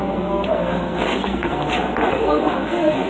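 Indistinct background voices and chatter, with a few light knocks and rustles.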